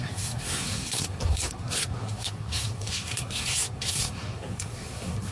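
Gloved fingers pressing and smoothing a wet patching mix into holes between pond rocks: a series of short, gritty scrapes against the rough pool finish, at an uneven pace.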